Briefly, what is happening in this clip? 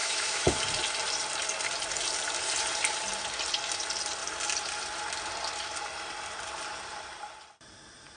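Water poured into a pot of hot oil, whole spices and basmati rice, hissing and sizzling.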